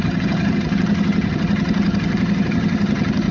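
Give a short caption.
Ducati Panigale V4 Speciale's V4 engine idling steadily in neutral through an Akrapovic full titanium exhaust, with an even, unchanging note and no revs.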